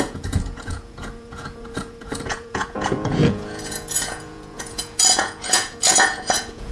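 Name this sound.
metal strap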